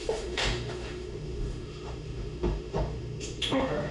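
A few light knocks and clicks, the sharpest about half a second in, over a faint steady hum, with a short spoken "okay" at the very end.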